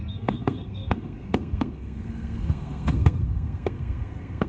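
Aerial fireworks shells bursting overhead: a rapid, irregular string of sharp bangs, about nine in five seconds, over a low rumble.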